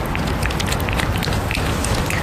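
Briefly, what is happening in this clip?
A calico cat licking a squeeze-tube lickable treat.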